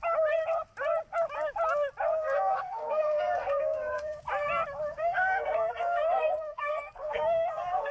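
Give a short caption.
A pack of beagles baying continuously, many voices overlapping: the hounds are in full cry on a swamp rabbit's scent trail.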